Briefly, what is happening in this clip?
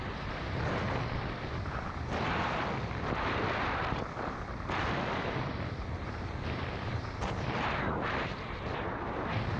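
Loud wind buffeting on the camera microphone and rumble of a mountain bike rolling fast down a dirt trail, with frequent knocks and rattles as the bike jolts over bumps.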